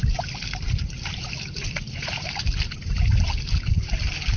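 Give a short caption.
Shallow floodwater trickling, dripping and sloshing as a cast net is hauled in through a flooded paddy field, with many small drips and splashes.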